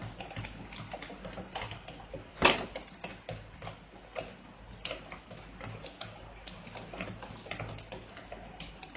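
Thick cheese sauce simmering and popping in a nonstick pan while a wooden spatula stirs and scrapes through it: a stream of small irregular pops and clicks, with one louder knock about two and a half seconds in.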